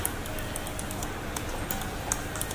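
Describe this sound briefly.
Espresso machine work.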